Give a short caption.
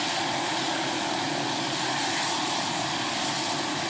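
Police helicopter's turbine engine and rotor running loud at full power, lifting off the ground and climbing away overhead.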